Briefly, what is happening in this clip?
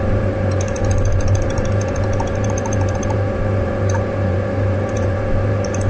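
Runs of rapid clicks from a computer keyboard and mouse.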